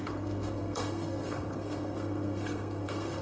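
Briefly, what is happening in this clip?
Metal kitchen utensils clinking against a metal bowl and a knife tapping on a cutting board as apples are cut up. There are a few sharp, irregular clinks.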